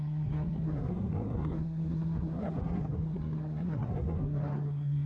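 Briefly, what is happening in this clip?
Touring motorcycle engine running at a steady cruising speed, a constant low hum, with wind rushing over the microphone.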